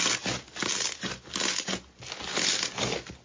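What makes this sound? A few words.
slime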